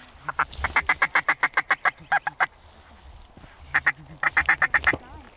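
Duck quacks in fast runs of about seven a second: a long string lasting about two seconds, then a shorter string about four seconds in.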